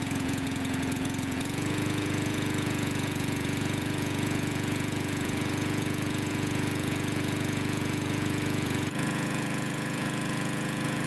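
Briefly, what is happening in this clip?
Walk-behind lawn mower's Chinese-made 123cc single-cylinder engine catching on the pull start with the choke on, revving up and settling into a steady run.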